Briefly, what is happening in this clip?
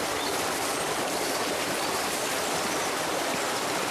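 Shallow rocky stream running and burbling over stones, a steady rushing of water.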